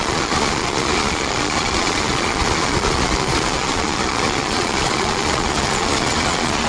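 Steady rushing noise of a fast mountain river running over rocks.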